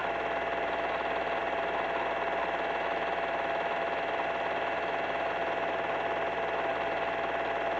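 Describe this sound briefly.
Steady mechanical whir of a home-movie film projector running, with a constant high-pitched tone over an even hum.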